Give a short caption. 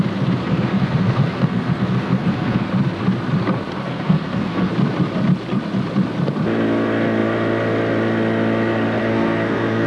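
Boat engine running.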